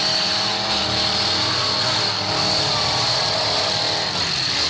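Several demolition derby cars' engines running and revving together as the cars push against one another, with a steady high-pitched whine over them.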